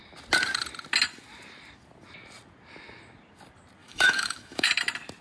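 Two tee swings with a metal baseball bat: each gives a sharp, ringing ping as the bat strikes the ball, followed about half a second later by a second, lighter knock. The first hit comes about half a second in, the second about four seconds in.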